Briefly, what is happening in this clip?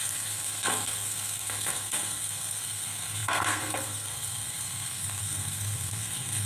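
Shallots and green chillies sizzling steadily in oil in a nonstick kadai.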